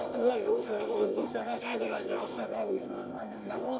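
A crowd of people talking loudly over one another, many voices overlapping at once in a large hall.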